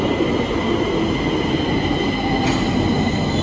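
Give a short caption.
Stockholm metro train pulling into an underground station and braking to a stop, with steady high whining tones over the rumble of the cars.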